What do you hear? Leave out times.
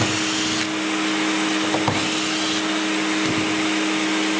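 Dust extractor running steadily through its hose, a constant motor drone with airflow hiss, with a few light knocks of wood pieces being handled.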